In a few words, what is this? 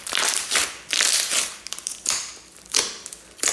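slime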